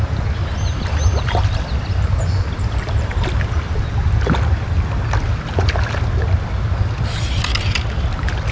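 Trout stream water running steadily, with scattered small splashes and clicks, and a brief cluster of them about seven to eight seconds in.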